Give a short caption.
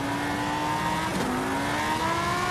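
Victrip Janus e-bike's electric motor whining under pedal assist at about 20 mph, its pitch rising and falling over and over as the speed changes, with wind rushing on the microphone.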